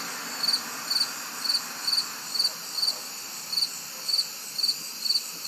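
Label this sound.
cricket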